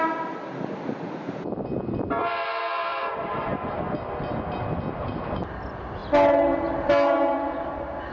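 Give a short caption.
A run of different train air horns, one after another: each sounds a chord of several notes, and each clip cuts off abruptly into the next.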